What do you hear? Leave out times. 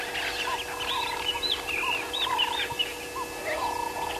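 Egyptian geese calling.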